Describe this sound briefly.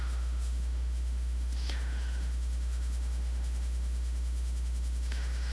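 Coloured pencil rubbing lightly on paper in a few soft, scattered shading strokes, blending colour over a petal. A steady low electrical hum runs underneath.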